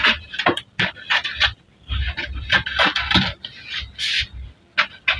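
Scissors cutting through Ankara cotton print fabric: a steady run of crisp snips, about two to three a second, with a couple of brief pauses.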